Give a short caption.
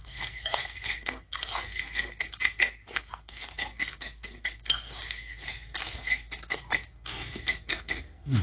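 Close-up crunching and chewing of crisp, dry-fried Mie Sedaap instant noodles: a dense run of crackly bites, one after another.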